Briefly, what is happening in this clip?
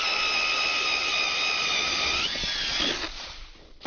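StrikeMaster Lithium 24V electric ice auger whining steadily under load as it bores a hole through the ice.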